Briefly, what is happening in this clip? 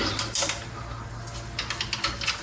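Light, irregular metallic clicks and ticks of a 12mm bolt and the wheel speed sensor's wiring bracket being handled and fitted by hand at a car's front suspension.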